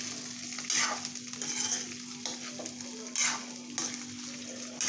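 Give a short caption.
Whole lasoda fruits (Cordia myxa) sizzling in hot oil in a metal kadhai as their remaining moisture fries off.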